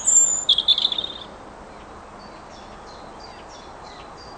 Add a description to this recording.
Birds near Grande Halle, Colombelles, France, Zoom H6